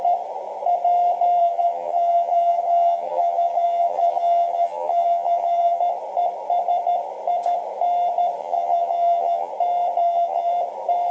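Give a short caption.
Morse code (CW) signal received on the 30 m amateur band through a transceiver: a single tone of about 700 Hz keyed in quick dots and dashes over a narrow band of receiver hiss.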